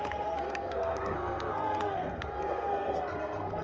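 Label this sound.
crowd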